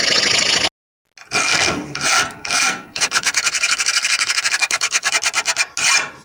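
Hand files rasping on the steel head of a cobbler's hammer held in a vise. First a round file works steadily in the handle eye; after a short break a flat file strokes across the top of the wide flat end: three long strokes, a fast run of short strokes, then four more long strokes.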